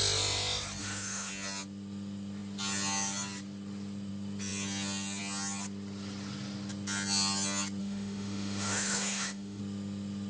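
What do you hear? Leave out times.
A bench grinder wheel hums steadily, and a leather sheath edge is pressed against it in several short scraping passes.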